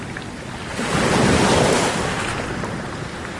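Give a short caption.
Sea surf.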